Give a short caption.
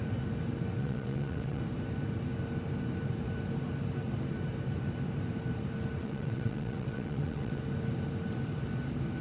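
Steady cabin noise of a Boeing 737-800 on approach, heard from a window seat beside its CFM56-7B engine: a low rush of airflow and engine drone with two steady whining tones, one mid and one high.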